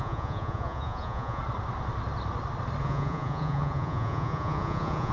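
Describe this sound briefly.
Motorcycle engine running while riding through city streets, its note rising and falling repeatedly as the bike speeds up and slows, over a steady background of traffic.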